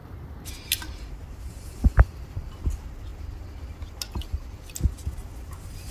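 Soft knocks and clicks of plastic pill bottles and a plastic solvent bottle being handled and set down on a towel, a handful of separate taps with the loudest a close pair about one and a half seconds in.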